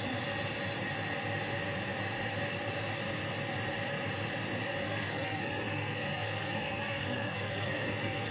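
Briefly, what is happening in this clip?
Gas brazing torch hissing steadily as its flame heats the pinched-off copper charging tube of a refrigerator to seal it permanently.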